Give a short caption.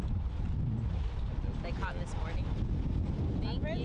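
Wind buffeting the microphone, a steady loud low rumble, with brief bits of voices in the background.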